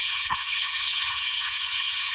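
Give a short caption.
FED 2 camera's mechanical clockwork self-timer running down after being set, a steady, quite loud buzzing whir from its escapement.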